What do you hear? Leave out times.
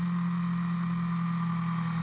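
Honda CBR1000RR inline-four engine heard onboard from the fuel tank, running at speed with a steady note.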